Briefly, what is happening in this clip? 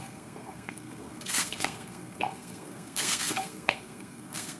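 Raw chicken feet splashing as they are dropped by the handful into a stainless steel pot of hot water, several separate splashes.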